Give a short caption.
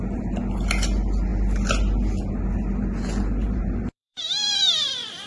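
A tiny calico kitten mewing.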